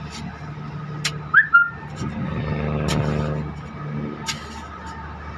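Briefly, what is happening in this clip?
Motor vehicle engine and road noise, a steady low hum broken by scattered clicks and rattles.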